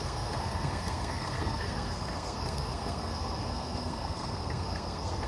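Steady insect chirring over a low rumble of outdoor background noise, with a few faint short ticks partway through.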